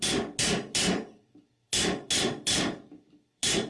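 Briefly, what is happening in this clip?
Ball-peen hammer striking the stem of an engine intake valve used as a driver, tapping a new extension housing bushing into its bore in a Chrysler 46RE transmission's extension housing.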